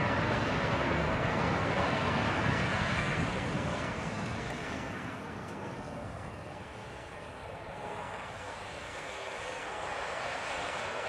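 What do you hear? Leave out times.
Boeing 737-800's CFM56 turbofan engines rolling out along the runway after landing.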